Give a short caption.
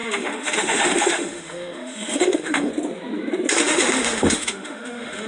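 Homing pigeons cooing in a loft, a steady murmur of low warbling calls.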